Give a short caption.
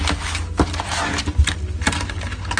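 Clear plastic craft packaging being handled and set on a wooden tabletop: scattered clicks and taps.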